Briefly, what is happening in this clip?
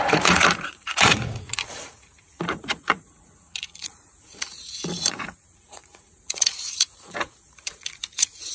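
Clicks, clinks and rustling of .22 LR cartridges being handled from their box and loaded into the brass magazine tube of a Henry Golden Boy lever-action rifle.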